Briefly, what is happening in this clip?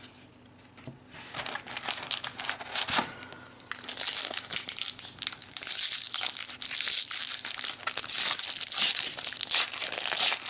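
Foil trading-card booster pack wrapper crinkling and crackling as fingers work it open.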